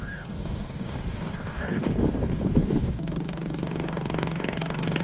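A small engine starts running steadily about three seconds in, with a hissy top. Before it there is a stretch of mixed outdoor noise with two short rising-falling whistles.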